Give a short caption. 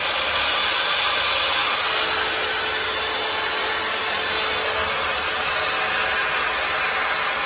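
Babyliss hot air styling brush blowing steadily, a constant rushing hiss of its fan and airflow through the hair.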